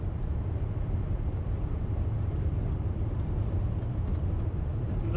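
Steady low rumble inside a semi truck's cab at highway speed: engine drone and tyre and road noise, with no change in pitch.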